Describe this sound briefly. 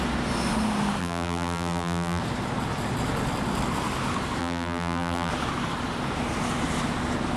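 Steady roar of highway traffic, police cars and other cars passing below at speed.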